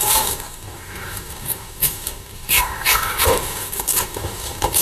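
A knife cutting into a watermelon: a run of irregular crisp cracks and scrapes, the loudest about three and a half seconds in.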